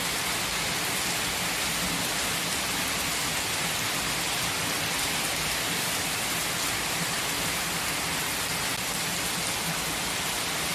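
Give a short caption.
Steady rain falling on forest trees: an even hiss with faint ticks of single drops.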